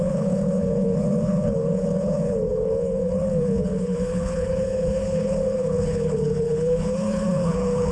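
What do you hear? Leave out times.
FPV quadcopter's brushless motors and propellers whining as it flies, picked up by the GoPro mounted on the quad; the pitch wavers up and down with the throttle.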